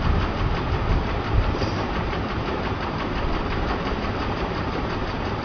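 Steady rumbling background noise with an even hiss, unbroken throughout, with no clear separate events.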